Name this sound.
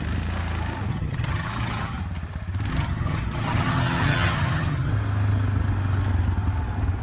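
ATV engine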